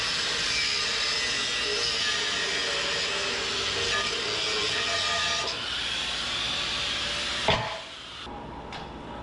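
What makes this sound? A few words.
power tool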